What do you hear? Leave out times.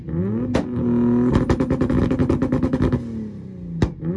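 Two 2JZ straight-six engines, in a Lexus IS300 and a Mk4 Toyota Supra, revving against each other.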